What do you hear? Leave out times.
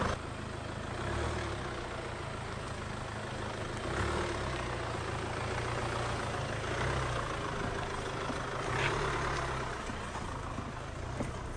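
Land Rover Discovery Sport SUV's engine running at low speed as the vehicle crawls over a rough gravel and rock trail, with tyres rolling on the loose stones.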